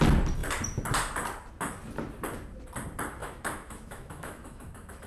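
Table tennis rally: the ball clicking sharply off the paddles and bouncing on the table, several hits half a second in quick exchanges.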